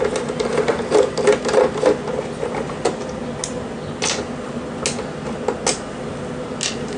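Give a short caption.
Small Torx screwdriver backing screws out of a Zebra ZD410 label printer's plastic base, with irregular clicks and taps of the driver and plastic parts as a small cover plate comes off.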